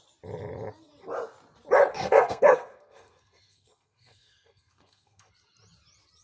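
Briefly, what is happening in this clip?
A dog barking repeatedly in short bursts.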